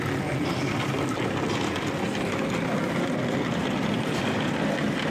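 A model steam locomotive running on the layout, hauling a rake of coal wagons along the track, heard over the steady murmur of a busy exhibition hall with occasional small clicks.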